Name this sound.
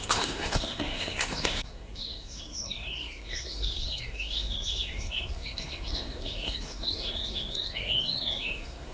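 birds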